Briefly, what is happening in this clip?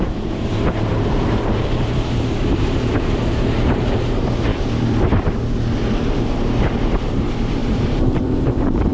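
Highfield Sport 390 RIB's jet-drive engine running under way.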